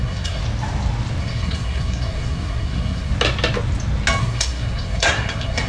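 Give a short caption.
Metal tongs and a ladle clinking and scraping against a nonstick wok and a plastic food-processor bowl as fried onions are lifted out of the oil, in irregular strikes over a steady low hum.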